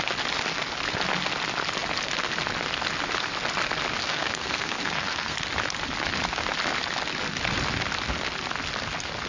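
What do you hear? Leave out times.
Hail falling steadily: a dense, even pattering of many small ticks.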